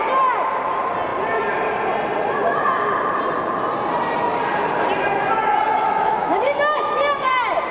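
Many voices in a large indoor sports hall: spectators and coaches chattering and calling out during a race, with several loud shouts about six and a half seconds in.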